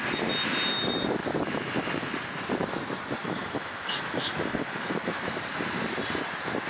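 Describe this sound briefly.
Busy road traffic going by below, a steady wash of engines and tyres, with short horn toots now and then.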